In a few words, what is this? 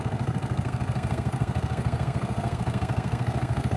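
tractor engine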